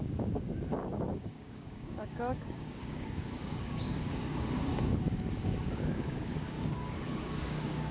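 Steady low rumble and hum of riding slowly along a park path, with background voices of people in the park and a short rising call about two and a half seconds in.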